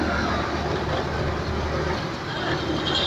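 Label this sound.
auto-rickshaw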